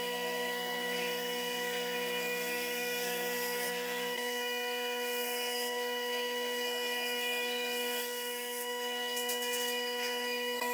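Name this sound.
jointer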